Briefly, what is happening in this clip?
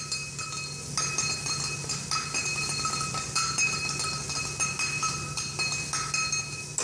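Meat, shrimp and vegetables sizzling on a teppanyaki flat-top griddle, with metal spatulas clicking and scraping on the steel.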